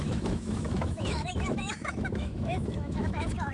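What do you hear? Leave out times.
Inside a small car driven hard over a rough dirt trail on three flat tires: a loud, steady rumble of engine, tyres and the jolting body.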